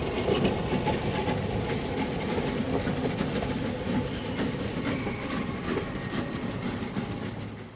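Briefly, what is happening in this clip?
Electric interurban trolley car running along the track, its motors humming under a steady rumble.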